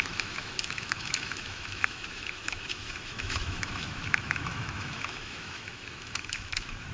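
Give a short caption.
Bicycle tyres hissing on wet asphalt, with many small clicks and rattles from the bike running over the rough, broken road surface.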